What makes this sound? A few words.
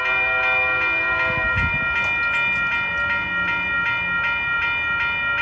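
crossing bell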